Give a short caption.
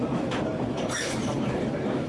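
Sagano scenic train running along the track, heard from inside the carriage: a steady rumble and clatter of wheels on the rails.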